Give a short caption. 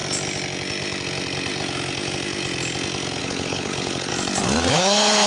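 Husqvarna 560 XP two-stroke chainsaw cutting through a log.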